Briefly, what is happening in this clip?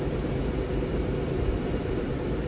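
Steady drone of a 2022 New Flyer XD40 transit bus's Cummins L9 diesel engine and drivetrain, heard from inside the passenger cabin, with an even low hum that does not change.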